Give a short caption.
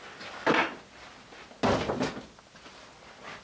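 Stiff paper shopping bags being handled and set down on a table.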